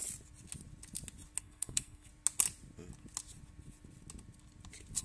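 Fingers picking at and peeling the clear tape seal on a cardboard retail box and prying at its end flap: irregular small clicks, crinkles and scrapes.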